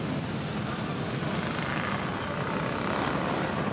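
A line of cruiser motorcycles riding slowly past, their engines and exhausts making a steady low rumble. It gets a little louder after about two seconds as the bikes come closer.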